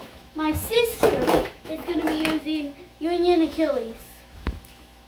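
A child talking in short phrases that the recogniser did not make out, with one sharp knock a little before the end.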